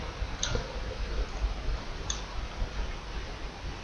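Two faint computer mouse clicks, one about half a second in and another a little past two seconds, over a low, steady background hiss.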